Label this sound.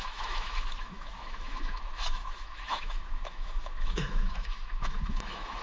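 water splashing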